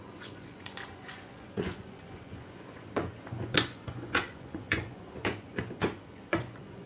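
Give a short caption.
Fingers poking and pressing a flattened lump of shampoo slime on a hard surface, making sharp wet clicks and pops. A few scattered ones come first.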